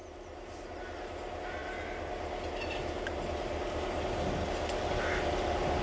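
Nohab MY-class diesel-electric locomotive approaching slowly, its GM two-stroke engine running with a steady low throb that grows steadily louder as it nears.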